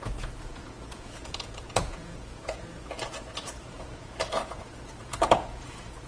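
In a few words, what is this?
kitchen handling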